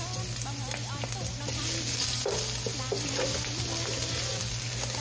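Minced garlic sizzling in hot oil in an aluminium wok while a wooden spatula stirs it, scraping and knocking against the wok. One sharper knock comes about two and a half seconds in.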